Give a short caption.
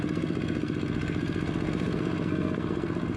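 Single-cylinder diesel engine of a two-wheel walking tractor running steadily under load as it hauls a loaded trailer through deep mud.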